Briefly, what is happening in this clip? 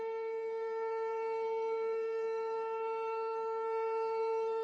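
American Signal T-128 rotating outdoor warning siren sounding its steady alert signal for a tornado drill.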